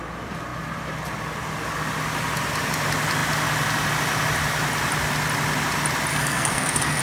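A 2003 Chevrolet Trailblazer's 4.2-litre six-cylinder engine idling, growing louder, with a thin high-pitched squeal from the belt drive coming in near the end. The squeal comes from a bad bearing in an auxiliary belt pulley, not the newly replaced water pump.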